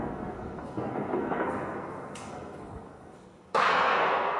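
Gunfire and explosions of street fighting, echoing between buildings: several shots in the first half, then one much louder blast near the end whose echo trails off slowly.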